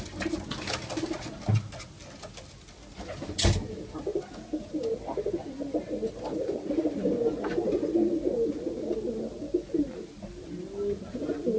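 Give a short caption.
Pakistani domestic pigeons cooing in a small loft.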